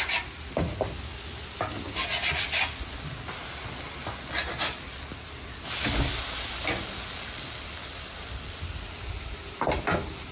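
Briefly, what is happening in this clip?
Cornbread cakes and diced potatoes sizzling in oil on a flat-top griddle, with a metal spatula scraping and clicking against the steel as the cakes are turned.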